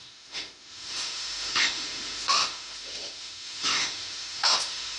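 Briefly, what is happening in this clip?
A metal spoon stirring and scraping soaked poha around a kadhai, with repeated clinks and knocks against the pan over a light sizzle of frying.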